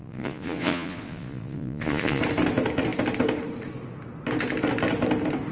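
The plastic dust container of a Brastemp Clean bagless vacuum cleaner clicks twice as its release button is pressed and the bottom flap opens. Then come two bouts of dense, rapid rattling and rustling as the collected dust and debris are emptied out into a plastic bin liner.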